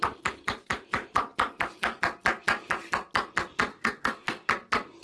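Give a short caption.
A barber's hands striking a client in quick percussive massage strokes. Two short runs come first.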